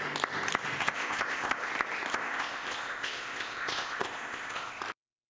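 Audience applauding after a piano performance, many claps close together, cutting off abruptly about five seconds in.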